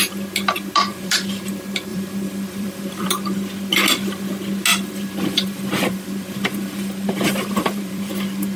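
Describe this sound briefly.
Clothes hangers clicking and sliding against a wall-mounted clothes rail as garments are taken down and hung back: scattered light clicks.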